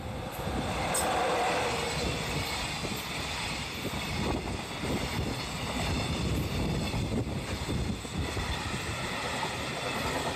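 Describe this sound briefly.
EF66 electric locomotive hauling a long container freight train past, the wagons rumbling and clattering over the rails.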